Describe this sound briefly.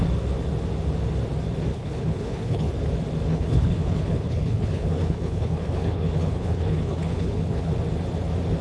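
Steady low rumble of road and engine noise inside a car's cabin as it drives along an expressway.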